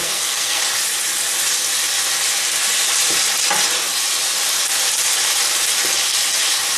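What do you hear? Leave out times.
A stir-fry of onion, red pepper, sun-dried tomato and halved boiled eggs sizzling steadily in a frying pan, with scattered light scrapes and taps of a wooden slotted spatula stirring it gently.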